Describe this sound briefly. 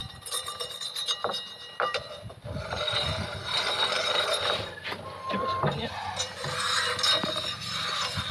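Hand-work on a motorcycle's front disc brake rotor: scattered small metal clicks and knocks.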